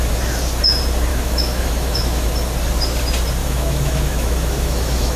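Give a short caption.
A small bird chirping now and then.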